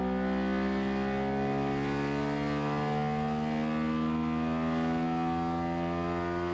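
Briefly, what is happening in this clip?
Yamaha Y15ZR single-cylinder four-stroke engine, built with a 65 mm bore, a stroker crank and an NLK exhaust, running on a chassis dyno.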